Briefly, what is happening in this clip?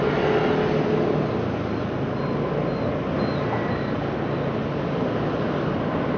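Steady motorbike and car traffic heard from a moving motorbike in city traffic: engines and road noise.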